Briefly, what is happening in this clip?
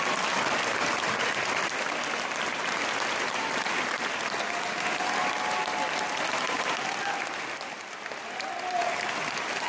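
Concert audience applauding: dense, continuous clapping from a hall full of people, with a few voices calling out over it.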